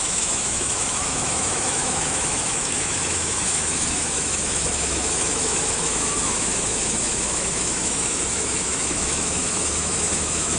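Steady rushing of water from a fountain, with a brief voice just after the start.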